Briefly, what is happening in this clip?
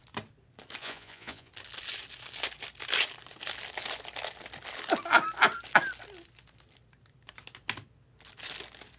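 Trading card pack wrappers crinkling and being torn open in irregular bursts, with a couple of brief pauses.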